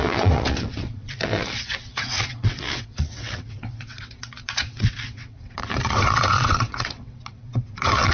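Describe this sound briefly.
Paper and cardstock being handled and slid about on a cutting mat: rustling, scraping and light taps.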